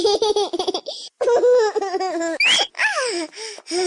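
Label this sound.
baby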